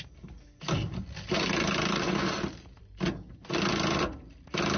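Impact wrench hammering on tight seat-mounting bolts, running in several bursts, the longest about a second, to break them loose.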